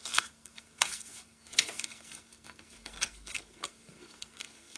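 Crinkly rustling and crackling of polymer banknotes and clear plastic binder pockets being handled as a note is put into a cash envelope. The sound comes as short, irregular crackles.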